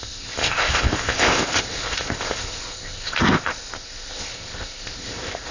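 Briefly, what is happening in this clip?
Scattered rustles and short knocks from a stick and hands working through grass and mud at the edge of a ditch, over a steady hiss.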